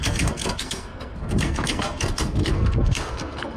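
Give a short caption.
Ratchet buckle on a cargo lashing strap being worked to tension the strap. The pawl clicks in quick runs.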